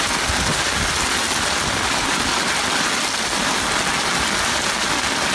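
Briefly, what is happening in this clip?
Steady rain falling, an even hiss of many drops.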